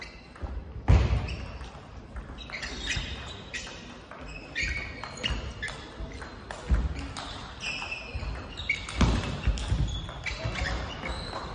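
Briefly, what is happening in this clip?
Table tennis rally: the ball clicks back and forth off the bats and the table in quick, irregular strokes, with a few heavier thuds. It echoes in a large hall.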